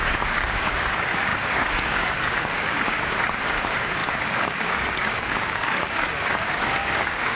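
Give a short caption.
Large stadium crowd applauding steadily, with faint scattered cheers.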